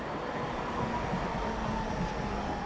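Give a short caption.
Yellow city trams running on street track: a steady rumble of wheels on rail.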